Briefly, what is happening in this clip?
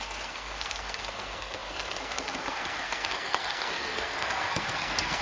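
Model electric train with double-deck coaches running along the layout's track: a steady rolling of small wheels on the rails and a whirring that grows louder as it approaches and passes close by.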